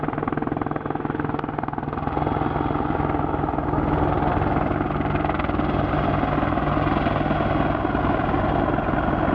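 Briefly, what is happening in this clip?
Apache attack helicopter flying low and close, its rotor beat and twin-turbine engine whine loud and steady.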